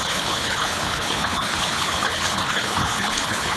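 Whole turkey deep-frying in a pot of oil at about 375°F: the oil boils up hard around the freshly dropped bird in a steady sizzling rush, with a few sharp pops.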